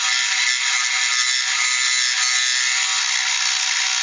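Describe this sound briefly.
Benchtop milling machine running steadily as a two-flute end mill bores an angled hole into a metal tube, a thin, even whine of spindle motor and cutting.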